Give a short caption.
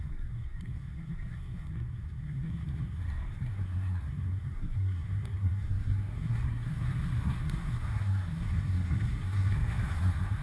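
Volvo 740 GL engine running under load, heard through a camera on the hood, rising in pitch several times as the throttle is pressed.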